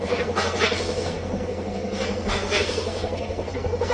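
Electric machinery in a snack-making workshop running with a steady low hum and a buzzing, rapidly pulsing drone, with a few brief scrapes over it.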